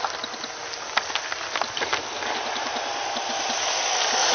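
Radio-controlled model airplane's motor and propeller flying past, growing louder to a peak near the end as it comes close, over a steady hiss with scattered sharp clicks.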